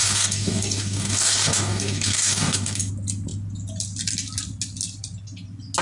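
A metal baking tray lined with parchment paper being slid out of an oven, the paper rustling and the tray scraping on the oven rack, then a loud double clatter near the end as the tray is set down on the gas hob, over a steady low hum.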